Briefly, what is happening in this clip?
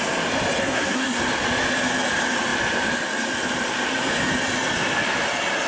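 PKP Intercity passenger train passing through the station at speed, its wheels rumbling on the rails.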